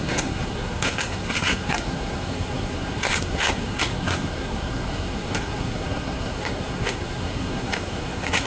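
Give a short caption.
Qiyi MS 4x4 speedcube being turned fast during a timed solve: its plastic layers click and clack in quick flurries, with short pauses between them.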